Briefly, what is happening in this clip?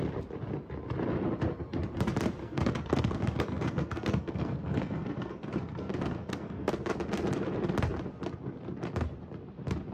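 Large fireworks display: a dense, continuous barrage of aerial shell bursts, rapid sharp bangs and crackling over a rumbling mass.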